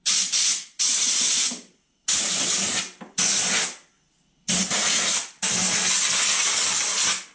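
Compressed-air blow gun blowing out a mower's battery compartment in six sharp bursts of hissing air, from about half a second to nearly two seconds each; the last and longest ends half a second before the close.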